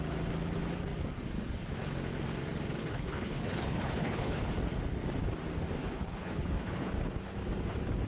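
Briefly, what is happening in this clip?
Racing kart's engine running hard on track.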